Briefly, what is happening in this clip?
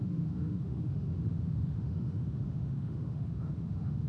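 A steady low rumble.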